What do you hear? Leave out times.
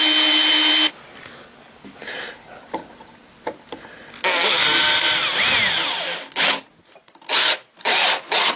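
Cordless drill driving 16 mm screws into wood.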